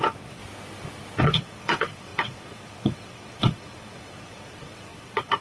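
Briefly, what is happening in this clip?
Metal tweezers and a soldering iron tip clicking and tapping against a small circuit board and the work surface while tiny surface-mount parts are set and soldered.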